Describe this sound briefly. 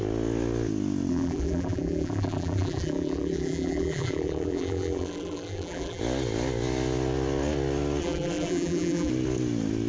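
Kawasaki dirt bike engine ridden hard on a trail, its pitch rising and falling as the throttle opens and closes through the turns.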